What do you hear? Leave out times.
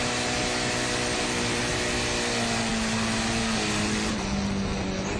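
Nissan 180SX drift car's engine heard from inside the cabin.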